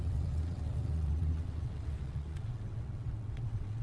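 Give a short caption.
Engine and road rumble heard from inside a moving vehicle on wet roads, low and steady, swelling louder a few times.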